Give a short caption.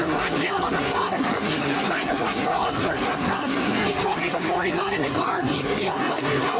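Broadcast speech throughout: a reporter talking over the steady drone of stock cars running on the track.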